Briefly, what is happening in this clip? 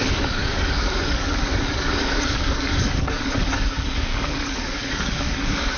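Santa Cruz V10 downhill mountain bike ridden fast down a dirt trail: a steady low rumble of wind on the microphone and tyres on dirt, with frequent sharp clicks and clatter from the bike over rocks and roots.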